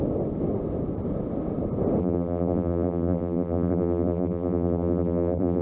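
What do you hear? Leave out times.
Wind buffeting the microphone of a camera on a mountain bike rolling fast down a dry, rocky singletrack, mixed with the steady rumble and rattle of the bike over the gravel.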